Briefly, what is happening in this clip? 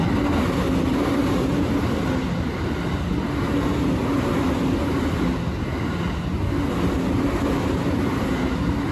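JR East E235-1000 series electric train passing through a station without stopping.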